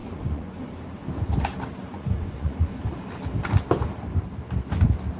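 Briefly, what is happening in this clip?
Handling of a small paperboard box turned over in the hands: scattered light clicks, taps and soft rubs of fingers on card, with a few dull low thumps.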